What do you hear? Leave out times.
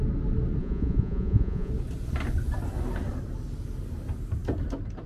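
Passenger train drawing to a stop at a station platform.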